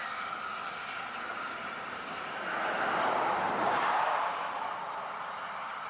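Steam-hauled passenger train passing: W-class steam locomotive W 945 followed by its carriages rolling along the track. A steady rushing noise swells louder from about two to four seconds in, then eases.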